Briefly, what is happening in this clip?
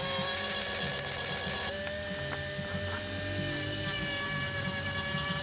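Handheld rotary tool with a sanding drum running steadily at high speed, grinding down a hardened patch of instant noodles and superglue. Its whine wavers and sags a little in pitch now and then as it is pressed into the work.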